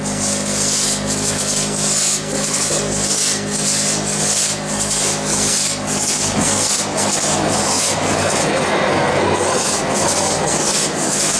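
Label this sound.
crosscut saw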